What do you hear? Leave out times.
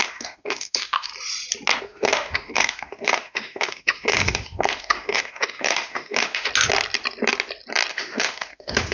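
Raw, uncooked basmati rice being chewed: dense, sharp crunching and crackling as the hard grains break.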